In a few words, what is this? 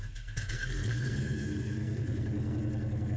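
car engine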